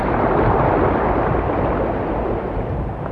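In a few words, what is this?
sea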